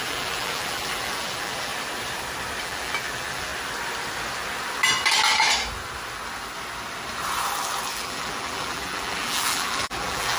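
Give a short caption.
Noodles with chicken and vegetables sizzling steadily in a hot oiled pan while they are stirred and tossed together.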